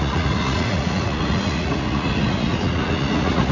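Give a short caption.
Florida East Coast Railway intermodal freight train's double-stack container well cars and trailer-carrying flatcars rolling steadily past, steel wheels running on the rails without a break.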